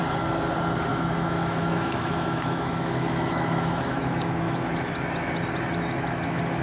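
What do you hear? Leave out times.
Motorboat engine running steadily, a low even hum with a few higher overtones.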